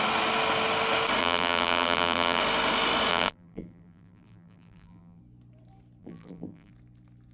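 Electric hand-blender chopper running at full speed, puréeing fried liver, onion and carrot into pâté; it cuts off abruptly a little under three and a half seconds in. After that come only faint, soft scrapes of a silicone spatula spreading the pâté in a ceramic dish.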